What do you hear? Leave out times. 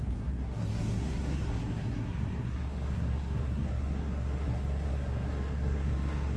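Old rat rod pickup truck's engine running loud at road speed, heard from inside the cab with road and wind noise. The engine note shifts a few times as it drives.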